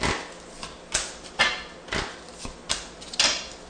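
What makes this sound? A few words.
playing cards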